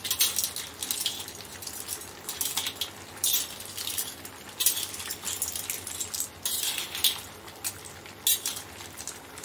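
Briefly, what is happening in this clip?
Metal spatula scraping and clinking against a stainless steel wok as a load of shell-on seafood, corn and broccoli is stirred. The strokes come irregularly, over a steady low hum.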